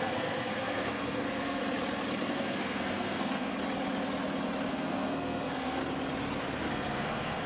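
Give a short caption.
Farm tractor engine revving up and down, its pitch rising and falling repeatedly.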